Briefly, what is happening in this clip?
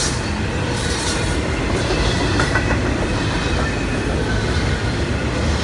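Double-stack intermodal container well cars of a long freight train rolling steadily past close by, with a continuous rumble and the clickety-clack of wheels over rail joints.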